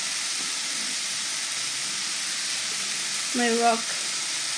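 Shredded cabbage, carrot, pineapple and chicken sizzling in a hot stone-coated frying pan, a steady even hiss.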